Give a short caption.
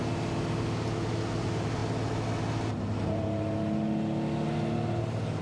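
Cab interior of a truck with a 12-valve Cummins diesel cruising down the road: loud steady engine and exhaust drone mixed with road and tyre noise.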